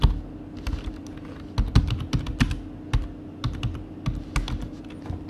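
Typing on a computer keyboard: irregular runs of key clicks with short pauses between them, as a few words are typed.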